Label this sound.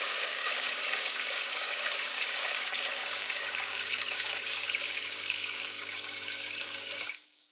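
water pump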